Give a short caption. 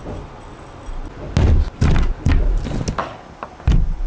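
Handling noises: clicks, rattles and knocks of objects being picked up and worked by hand.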